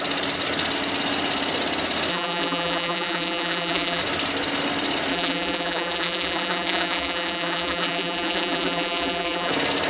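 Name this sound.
sewing machine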